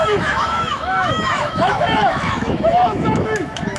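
Several voices shouting and cheering at once, sideline players and spectators yelling during a football play, with a few sharp clicks near the end.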